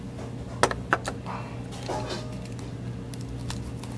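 Small glass shot glasses knocking down onto a table: two sharp clicks close together about a second in, then a few fainter clicks, over a steady low hum.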